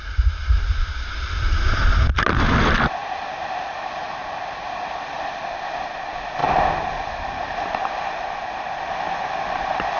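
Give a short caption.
Waterfall pouring into a plunge pool in a narrow rock gorge, a steady rushing of water.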